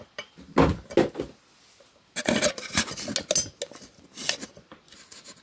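Light knocks and scraping as small sculptures on wooden bases are handled and shifted on a tabletop: a sharp knock about a second in, then a cluster of clicks and rubbing a couple of seconds later.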